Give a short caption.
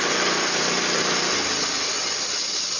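Wood-Mizer LT15 bandsaw mill's band blade cutting through a white oak log, its petrol engine running under load.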